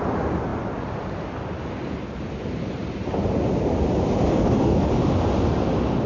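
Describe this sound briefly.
Sea waves washing in and receding, with wind on the microphone.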